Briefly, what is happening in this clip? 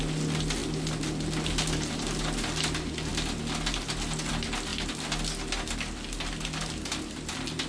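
Rain pattering in dense, irregular drops over a low steady hum, slowly fading.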